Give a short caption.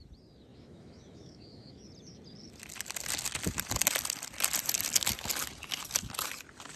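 Small birds chirping over a steady low rumble of wind on the microphone.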